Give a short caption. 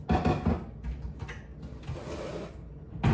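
Cooking sounds at a stovetop: a pot, lid and utensils clinking and knocking now and then.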